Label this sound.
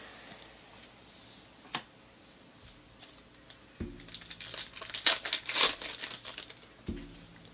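card pack wrapper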